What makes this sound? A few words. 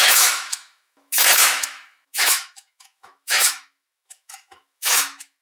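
air stapler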